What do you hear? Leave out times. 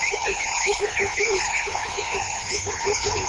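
Bird chorus: many short chirps and whistled calls over a steady droning chorus.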